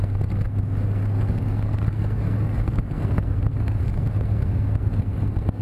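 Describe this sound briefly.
Motor vehicle driving steadily.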